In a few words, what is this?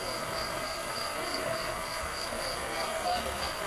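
cricket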